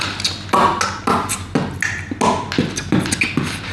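Loud, wet lip smacks and mouth clicks close to the microphone, about a dozen at an irregular pace, as if smacking the lips while chewing.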